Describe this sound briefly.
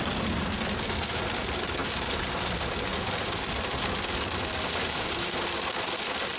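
Heavy rain drumming on a car's roof and windows, heard from inside the cabin, over the low steady rumble of the vehicle driving along a flooded road.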